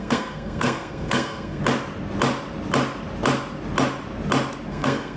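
Steady hammer taps, about two a second, on a shaft on the far side of a BMW K1200S gearbox, driving the freed gearbox loose from the engine during removal.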